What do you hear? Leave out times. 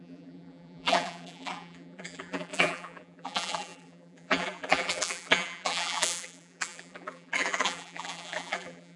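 A metal spoon clattering and scraping against a drinking glass and dish in short, irregular bursts.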